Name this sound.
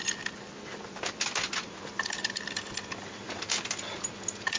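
metal lathe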